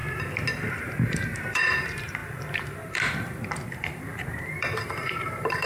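A metal spoon clinking and scraping against a glass bowl while chicken pieces are stirred through a thick tandoori marinade. There are two sharp ringing clinks about 1.5 and 3 seconds in, with lighter taps and scrapes between them.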